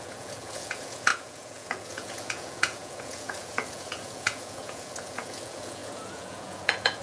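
Scrambled egg and spring onion sizzling in oil in a non-stick wok, with irregular sharp taps of a wooden spatula as it stirs and scrapes against the pan.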